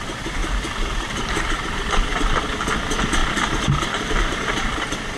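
Yamaha YZ250X two-stroke dirt bike engine running at low revs over rocky singletrack, with scattered knocks and clicks from the bike on the rocks. One sharp thump a little past halfway is the loudest sound.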